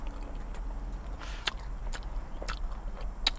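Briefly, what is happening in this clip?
Close-miked chewing of a chicken salad sandwich: soft wet mouth clicks and smacks scattered irregularly.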